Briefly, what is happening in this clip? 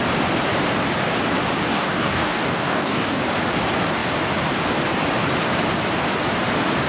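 Mountain creek rushing in whitewater rapids over and between large boulders: a loud, steady rush of water.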